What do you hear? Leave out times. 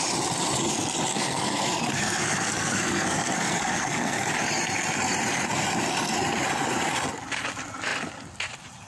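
Battery-powered ride-on toy tank driving over gravel: its electric drive motors run and its wheels roll and crunch on the stones in a steady noise.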